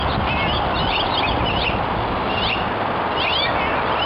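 Songbirds chirping: a run of short, quick chirps, roughly two or three a second and irregular, fairly faint over a low background rumble.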